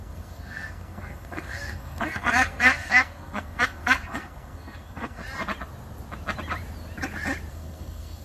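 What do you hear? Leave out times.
Adult ducks quacking in short calls.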